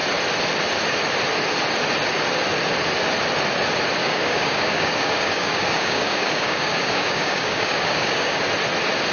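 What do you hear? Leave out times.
Heavy rain drumming on a corrugated tin roof: a dense, steady clatter of drops on the metal.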